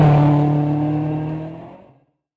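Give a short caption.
Rally car engine passing at full revs on a gravel stage: the engine note drops as it goes by.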